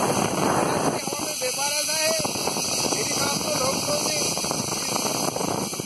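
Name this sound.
wind noise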